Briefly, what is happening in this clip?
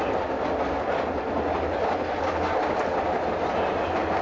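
Pacific Electric 'Hollywood' interurban streetcar running along the track, heard from inside just behind the motorman: a steady rumble broken by irregular clicks of rail joints.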